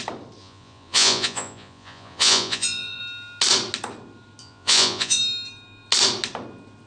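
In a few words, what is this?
gunshot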